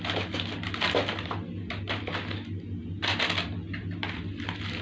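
A crinkly snack packet rustling and crackling as it is torn open and its contents pulled out, with a few sharp ticks and a louder burst of crinkling about three seconds in.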